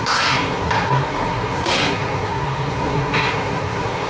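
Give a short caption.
A series of sharp, irregular knocks and clatters of hard objects being handled, about seven in all.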